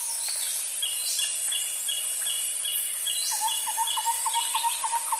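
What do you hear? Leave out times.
Tropical forest birds and insects.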